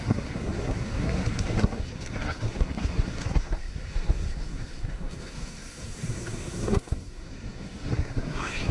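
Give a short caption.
Wind rushing over the microphone and mountain bike tyres rolling fast over a dirt singletrack, with a steady low rumble and frequent knocks and rattles from the bike hitting bumps.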